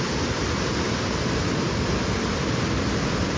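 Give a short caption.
Swollen, fast-flowing river rushing over rocks, a steady rush of water.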